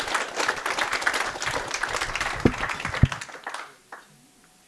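A small audience applauding, the clapping dying away about four seconds in, with two louder thumps shortly before it ends.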